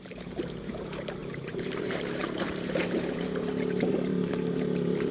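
Baby elephant splashing in a small round basin of water, with irregular splashes and drips over a steady mechanical hum.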